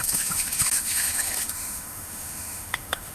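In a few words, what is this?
water splashing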